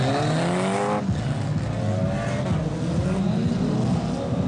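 Engines of several battered old production cars in a dirt-track stock car race, revving hard as they accelerate. The pitch climbs steeply for about a second and a half and then drops off abruptly, and more rising revs follow.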